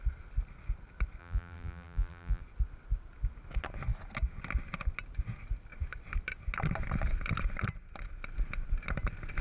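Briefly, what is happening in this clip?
Mountain bike descending a rough dirt trail, heard from a handlebar-mounted camera: constant rattling and clattering of the bike and camera mount over bumps, with tyre noise on the dirt.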